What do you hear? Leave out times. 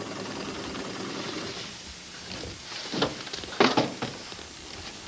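A small boat's motor running steadily.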